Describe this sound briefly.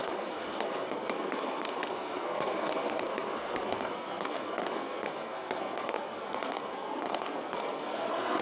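Fireworks display.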